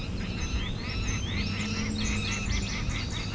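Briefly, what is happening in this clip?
Outdoor chorus of many small wild animals calling, with rapid chirps and trills over a low steady hum.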